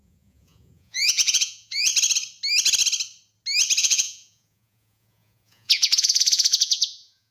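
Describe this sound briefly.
A kinoi leafbird singing in loud, short bursts of fast, high chattering notes separated by brief pauses.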